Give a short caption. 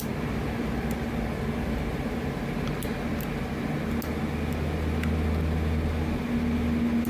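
A few faint, sharp metallic clicks of a hook pick working the pins inside a Sargent XC lock cylinder while probing for its check pin, over a steady low hum.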